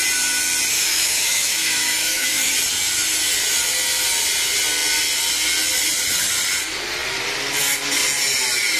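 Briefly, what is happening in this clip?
Handheld angle grinder with an abrasive cut-off disc cutting through a bundle of steel reinforcing rods (rebar): a loud, continuous grinding screech of disc on metal.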